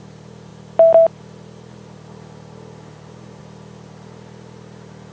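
Sena 10C Pro Bluetooth helmet headset beeping as an intercom connection is attempted: one short low beep, then a higher double beep about half a second in, over a faint steady hum.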